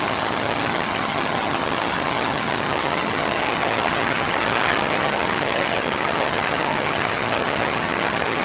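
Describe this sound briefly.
Steady, even rush of water from a waterfall, a constant hiss of falling and rushing water with no breaks.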